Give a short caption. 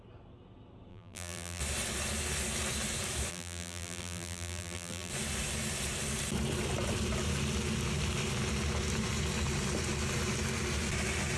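Kitchen sounds.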